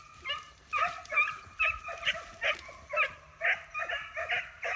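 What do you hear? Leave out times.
Hunting scent hounds giving tongue on a hare's trail.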